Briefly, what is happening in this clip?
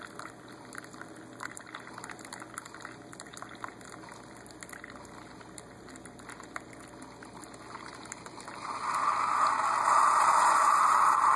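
Keurig single-cup coffee maker brewing, its pump running and a thin stream of coffee pouring into a ceramic mug.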